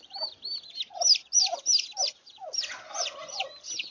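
Turkey poults peeping over and over, high arched peeps about four to five a second, with lower, shorter falling calls mixed in. A brief rustle comes about three seconds in. The peeping is what unsettles the mother turkey hen, as the young are caught and handled.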